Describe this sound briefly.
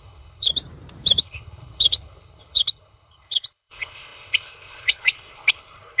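Female rain quail calling in a run of short, high notes.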